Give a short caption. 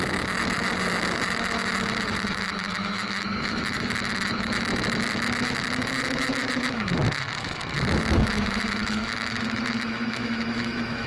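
SK450KK2 quadcopter's electric motors and propellers whirring, heard through its onboard camera, the pitch wandering up and down with the throttle.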